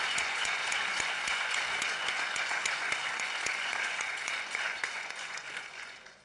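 An audience applauding, many hands clapping at once, dying away near the end.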